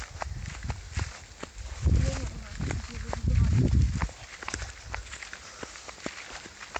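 Footsteps walking and running along a dirt path through tall grass: a string of short, light steps and rustles, with a couple of low rumbles about two and three seconds in.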